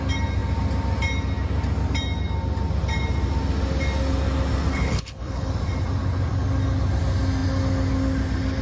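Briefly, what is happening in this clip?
Amtrak GE P42DC diesel locomotive running as a passenger train rolls past on the station track: a loud, steady, pulsing low rumble. A few brief sharp noises cut through it.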